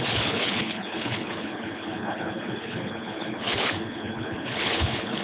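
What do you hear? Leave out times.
Cicadas singing in a steady, high, hissing chorus.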